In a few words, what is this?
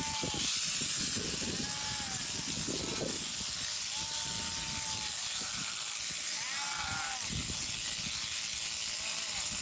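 sheep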